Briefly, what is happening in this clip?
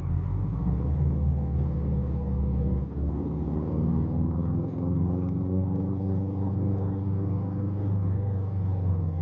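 Exhaust note of a Subaru Impreza GC8's flat-four engine through an aftermarket twister muffler, heard close to the tailpipe while driving. The engine pitch sinks slowly.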